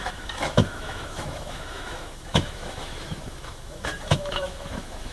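Pickaxe striking hard-packed dry earth in an excavation trench: three or four dull thuds, one every second or two, with loosened dirt and small stones falling.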